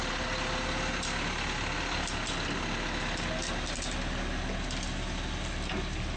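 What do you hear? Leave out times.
Diesel engine of a truck loaded with acacia logs running steadily as it crawls along a dirt forest track.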